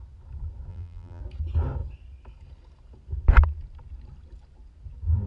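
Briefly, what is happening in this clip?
Choppy lake water lapping and slapping against a plastic kayak's hull, coming in irregular swells of low rumble, with a few sharp knocks.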